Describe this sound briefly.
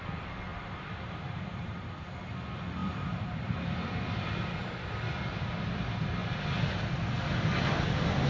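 Boeing 737-700's twin CFM56-7B turbofan engines at takeoff thrust, a low rumble with a rushing hiss that grows as the jet rolls down the runway.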